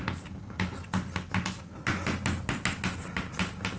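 Chalk writing on a chalkboard: a quick, uneven run of sharp taps and short scrapes, about four or five a second, as letters are written.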